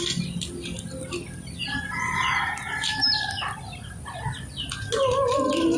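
A rooster crowing once, a call of about a second starting about one and a half seconds in, with another pitched call beginning near the end.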